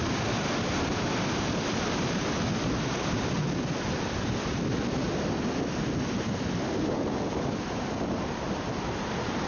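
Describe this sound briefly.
Big ocean surf breaking and washing over a rocky shore, a steady loud rush of white water, with wind buffeting the microphone.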